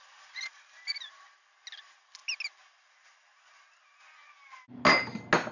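A metal spoon clicking and giving short high squeaks against glass dishes as chopped tomatoes are spooned out, then a few loud clatters about five seconds in.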